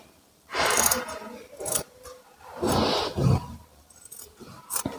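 Large scissors cutting through a folded strip of fabric: faint snips, about a second in and twice around three seconds in.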